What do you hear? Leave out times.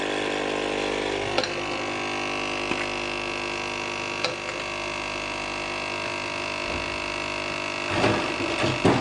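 A capsule espresso machine's pump buzzes steadily as it brews a shot of espresso. It runs in two long stretches.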